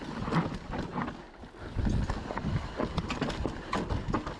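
Nukeproof Mega mountain bike rolling fast down a rough dirt trail: tyres rumbling over the ground with a busy rattle of knocks and clicks from the chain and frame. It gets rougher about two seconds in.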